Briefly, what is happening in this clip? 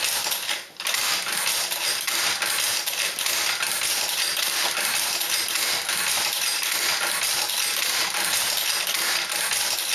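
Tippmann Boss hand-operated leather stitcher sewing through holster leather, its needle and mechanism clacking rapidly stitch after stitch.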